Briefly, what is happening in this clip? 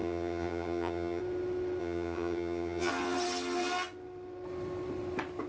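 Sliding miter saw motor whining steadily.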